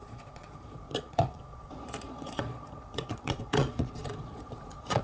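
Scattered small clicks and taps as fingers handle a mini PCI laptop Wi-Fi card and press it into its slot on the radio's circuit board, about eight in all, the sharpest a little under four seconds in.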